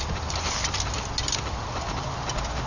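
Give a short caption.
A sharp snap of a bowstring released at a thrown clay target.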